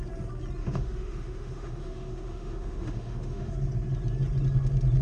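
Small outboard motor running steadily at trolling speed, getting louder over the last second or two.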